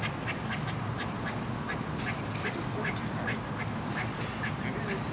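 Squirrel alarm calls: a run of short, sharp calls, about three or four a second and unevenly spaced, the squirrel scolding the cat that has just chased it up the tree.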